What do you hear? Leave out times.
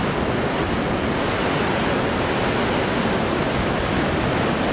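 Baltic Sea surf: waves breaking close to shore and washing around a post, a steady rush of water with no pause.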